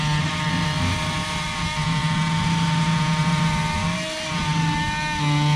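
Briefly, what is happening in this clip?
Rockwell Sonicrafter oscillating multi-tool running with a steady whine as its metal blade cuts into rusted steel.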